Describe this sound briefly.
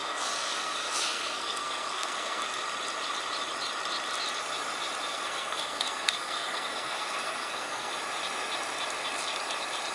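Small portable gas canister stove burning with a steady hiss.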